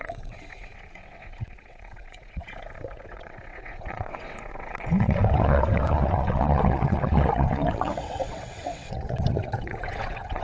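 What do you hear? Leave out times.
Scuba regulator exhaust heard underwater: the diver's exhaled air bubbling out in gurgling rushes.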